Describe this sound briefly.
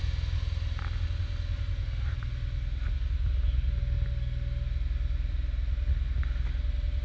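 Air-cooled flat-six of an early Porsche 911, on carburettors, idling steadily with no revving.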